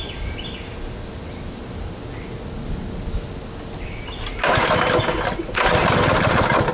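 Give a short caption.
Cold 6.5-horsepower single-cylinder go-kart engine on choke, being started.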